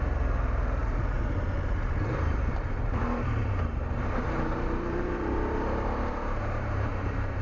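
BMW F 850 GS parallel-twin motorcycle engine pulling away under acceleration, its note climbing in the second half, with road and wind rush.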